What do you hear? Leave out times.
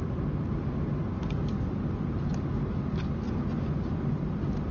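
Steady, even roar of a Boeing 737-900ER airliner, heard from inside the passenger cabin. A few faint rustles of magazine pages being turned come and go.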